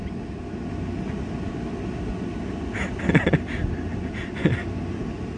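A steady low mechanical hum runs throughout. Brief voices or laughter come about three seconds in and again near the end.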